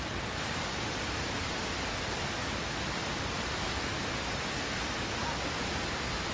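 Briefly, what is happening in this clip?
Niagara Falls' Horseshoe Falls plunging into its gorge, a loud, steady, unbroken rush of falling water, heaviest in the deep low end.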